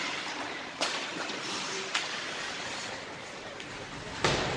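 Ice hockey play on a rink: a steady hiss of skates scraping the ice under crowd chatter, with about four sharp knocks of sticks and puck, the loudest near the end.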